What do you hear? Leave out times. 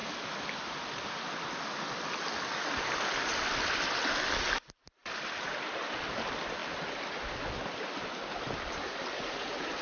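Mountain stream or cascade rushing steadily, a constant white-water hiss. It swells slightly.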